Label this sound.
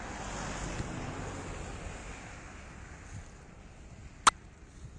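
wind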